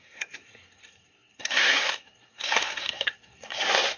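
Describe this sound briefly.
A sharp metal clink and a few lighter clicks.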